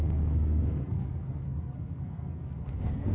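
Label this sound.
bus engine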